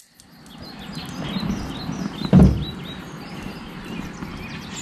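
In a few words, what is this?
birds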